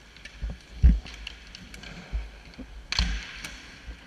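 Dull thumps and sharp clicks of sled hockey gear on the ice: sticks tapping and sleds shifting, with knocks on the head-mounted camera. The loudest thump comes about a second in, and a short scrape follows about three seconds in.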